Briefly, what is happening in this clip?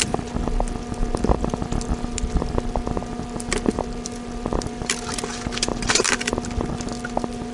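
Small screwdriver backing screws out of the plastic chassis of a K-Line toy switcher locomotive: faint clicks and scrapes.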